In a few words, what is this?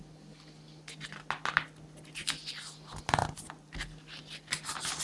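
paper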